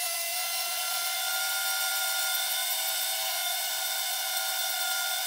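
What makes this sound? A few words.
rotary tool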